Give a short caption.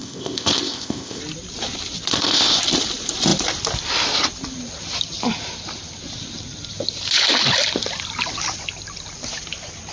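A landed rohu being handled in a nylon net on gravel: rustling and scraping with several loud bursts as the fish thrashes.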